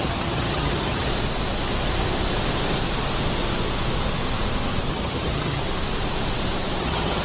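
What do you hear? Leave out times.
Sunflower seed de-hulling machinery running.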